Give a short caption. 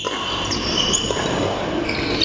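Badminton doubles rally.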